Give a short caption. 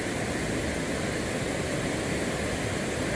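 River water rushing over rocks and rapids: a steady, even rushing noise with no breaks.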